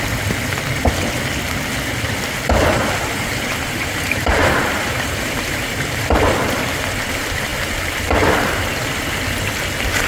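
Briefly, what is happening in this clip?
Steady hiss of falling rain.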